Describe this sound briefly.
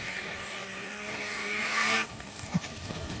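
A rally car approaching at speed, its engine note growing steadily louder.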